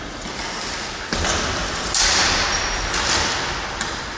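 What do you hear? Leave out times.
Floorball play in a sports hall: scattered knocks and thumps from sticks, the plastic ball and footsteps.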